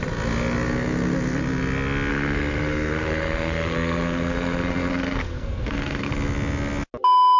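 Yamaha RX-King two-stroke single-cylinder engine running under way, its pitch rising slowly as the bike pulls through a gear, then dropping about five seconds in. Near the end the engine sound cuts off and a loud, steady test-tone beep begins.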